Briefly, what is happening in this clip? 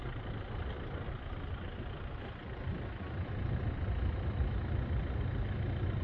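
Four-wheel-drive vehicle driving on soft desert sand: steady engine and tyre rumble.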